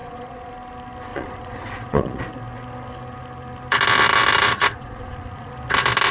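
Wire-feed welder striking two short tack welds on a steel floor patch panel, each a crackling burst under a second long, about two seconds apart, near the end. A light tap comes about one and a half seconds in.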